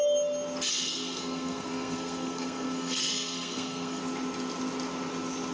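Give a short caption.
Automated argon-arc (TIG) welding machine at work: a steady electrical hum.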